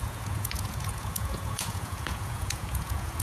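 Wood fire crackling inside an upright stove of green-wood stakes with resinous fat pine burning in the centre: scattered sharp pops, the loudest about one and a half seconds in and another just after, over a low rumble.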